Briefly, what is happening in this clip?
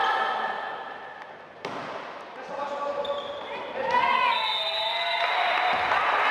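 Volleyball being hit during a rally, with sharp impacts echoing in a sports hall.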